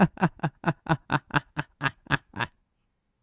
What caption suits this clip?
evil chuckle human laugh
the sound of a villain laughing
human, laugh, evil, laughter